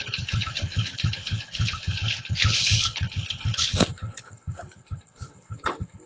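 Single-cylinder four-stroke engine of a Honda XRM 125 motorcycle idling, with rapid even low thumps. A rattly hiss over it for the first four seconds ends in a sharp click.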